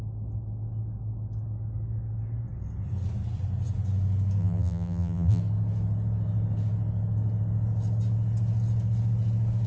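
The 1969 Ford F100's 390 cubic-inch V8 running as the truck drives, heard from inside the cab. About three seconds in, the engine note drops a little in pitch and grows louder, with more hiss on top.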